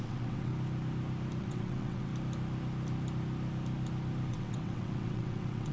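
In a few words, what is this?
computer mouse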